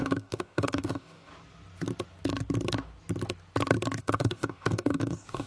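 Typing on a computer keyboard: rapid keystroke clicks in bursts, with brief pauses between words.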